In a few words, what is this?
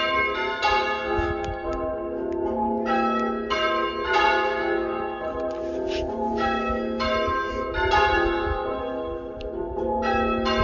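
church bell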